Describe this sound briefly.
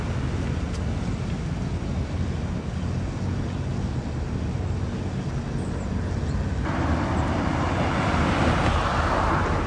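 Outdoor traffic noise.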